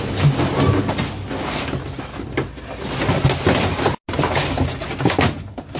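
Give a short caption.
Cardboard boxes being lifted, shifted and rustled in a metal dumpster, with scrapes and knocks, over a low repeated cooing.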